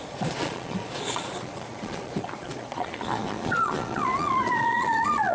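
Boxer puppy whining: one wavering high call of about two seconds, starting about three and a half seconds in and dropping in pitch at the end. A few faint clicks and scuffs come before it.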